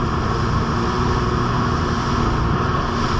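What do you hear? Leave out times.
Jet ski engine running at speed.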